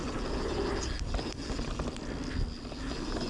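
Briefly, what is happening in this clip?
Mountain bike riding down a dirt forest singletrack: tyres rolling over the trail, with frequent short knocks and rattles from the bike over bumps and a steady low rumble.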